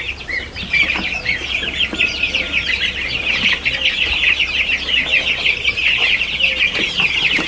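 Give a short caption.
A large flock of young chickens and goslings peeping without a break: many short, high chirps overlapping.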